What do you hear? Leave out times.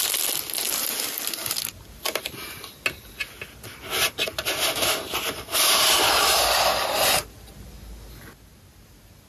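Clear plastic wrapping on a Kaweco pencil box being torn and crinkled as it is peeled off.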